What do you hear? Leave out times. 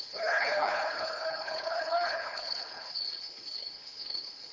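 Crickets chirping in a steady high trill throughout.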